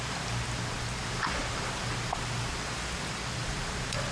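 Beer poured from a brown glass bottle into a tumbler: a steady hiss of pouring liquid over a low hum. A few short sharp chirps cut through, the loudest about one and a half seconds in.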